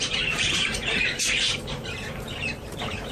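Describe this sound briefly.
Budgerigar chicks cheeping over and over in rapid high chirps, the begging calls of hungry nestlings waiting to be hand-fed.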